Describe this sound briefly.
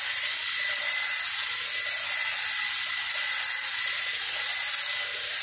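Makita cordless hedge trimmer running with a steady high whine as its blades cut through leafy, grass-like plants.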